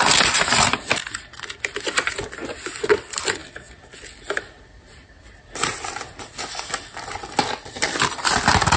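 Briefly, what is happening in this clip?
Paper crinkling and rustling in irregular bursts as paper cutouts, a small paper bag and a folded paper note, are handled, opened and unfolded, with short pauses between.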